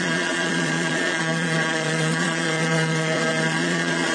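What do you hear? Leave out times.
A machine running steadily with a pitched hum.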